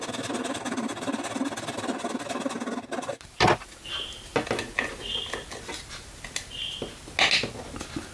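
A round metal file rasping steadily back and forth in the square hole of a 3D-printed plastic plate for about three and a half seconds, enlarging it so a square nut fits snugly. A sharp knock follows, then small clicks and a few short squeaks as the square nut is pressed into the plastic hole.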